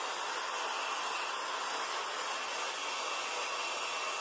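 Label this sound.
hair dryer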